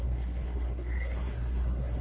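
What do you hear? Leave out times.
Low, steady rumble of wind buffeting the microphone outdoors.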